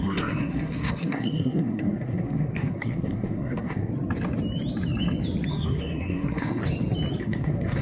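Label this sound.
animal chirps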